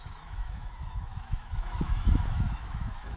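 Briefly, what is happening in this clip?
A large flock of sandhill cranes calling, their many overlapping rolling calls blending into a steady chorus.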